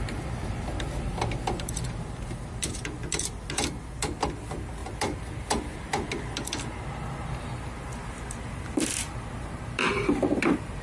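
Screwdriver working the screws on an Epson LQ-2190 dot matrix printer's print head: scattered light metallic clicks as the tip seats and turns. Near the end come a few louder knocks and rattles.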